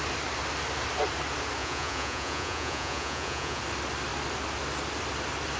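A steady, even rushing noise, with a faint short call about a second in.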